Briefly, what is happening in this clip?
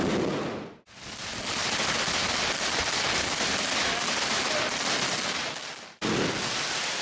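Consumer firework batteries firing: a dense, continuous crackling hiss.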